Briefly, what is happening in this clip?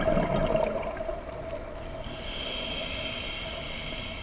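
A scuba diver breathing underwater through a regulator.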